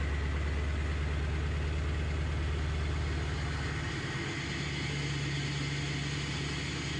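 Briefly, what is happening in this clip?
Cold start of a 1997 Ford pickup's diesel engine, idling steadily with a faint high whine.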